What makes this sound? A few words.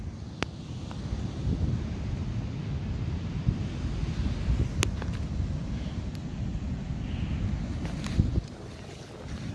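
wind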